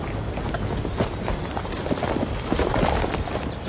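Hooves of saddled horses clip-clopping at a walk as they are led across a yard, in irregular strikes.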